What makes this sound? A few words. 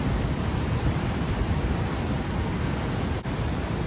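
rushing water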